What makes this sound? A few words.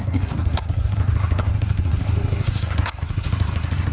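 engine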